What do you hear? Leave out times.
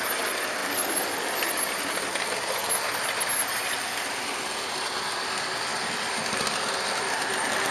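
HO-scale Märklin model train running on its track, heard from the camera car riding on it: a steady rolling rattle of small metal wheels on the rails.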